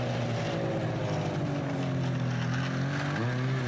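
Ski-Doo Rev snowmobile's two-stroke engine running at low speed, its pitch easing slowly down, then a few quick throttle blips near the end.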